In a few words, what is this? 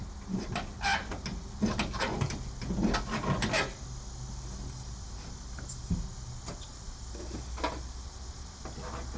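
car window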